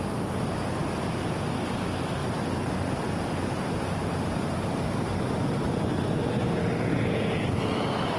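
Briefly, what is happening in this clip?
Steady outdoor rumble of wind on the microphone.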